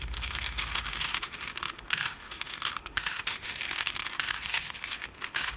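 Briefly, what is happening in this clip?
Resin beads clicking and rattling against each other as hands rummage through a plastic basket of them, a dense run of small clicks.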